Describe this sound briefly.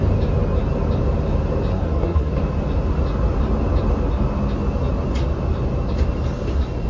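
Steady low rumble of a Mercedes-Benz OH 1626 coach's engine and tyres at cruising speed, heard from inside the cabin, swelling a little now and then with faint rattles.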